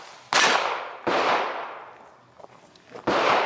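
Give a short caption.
Semi-automatic pistol fired in a long string of about thirty shots, each trailing off in a short echo.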